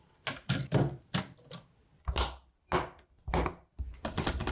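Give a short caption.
Plastic Lego Technic parts clicking and snapping together by hand.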